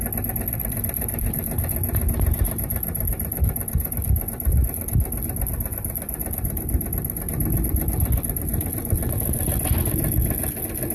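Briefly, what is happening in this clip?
Jensen #75 toy steam engine running steadily under steam, its flywheel and crank turning, with a constant high hiss.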